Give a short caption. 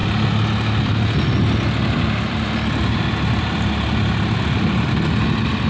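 Tractor's diesel engine running steadily under load while driving a rotavator (rotary tiller) through the soil, a constant low hum.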